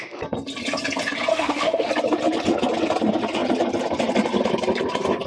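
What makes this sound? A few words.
liquid pouring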